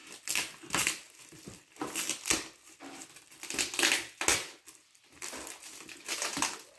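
Scissors cutting through the clear plastic wrap and packing tape on a cardboard box, with the plastic crinkling as it is peeled back: a string of short, irregular crunchy cuts and rustles, about one or two a second.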